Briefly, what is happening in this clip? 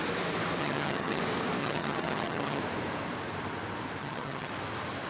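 A passenger train hauled by an EP07 electric locomotive runs past along the platform.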